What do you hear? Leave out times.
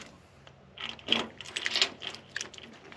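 Keys jangling and the metal clicks of a front door's lock and handle being worked, a run of irregular clinks.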